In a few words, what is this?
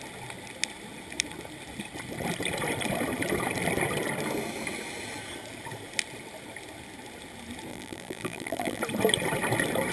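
scuba bubbles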